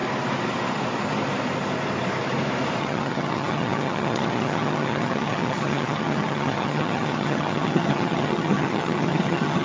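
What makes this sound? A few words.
crane engine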